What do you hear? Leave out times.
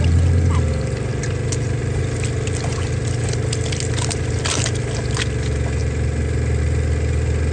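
A motor running steadily with a low hum, with scattered sharp clicks and knocks over it.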